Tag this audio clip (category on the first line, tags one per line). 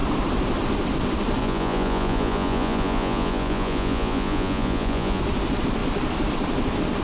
Soundscapes > Nature
Dendrophone
field-recording
soundscape
phenological-recording
nature
sound-installation
natural-soundscape
artistic-intervention
alice-holt-forest
weather-data
raspberry-pi
data-to-sound
modified-soundscape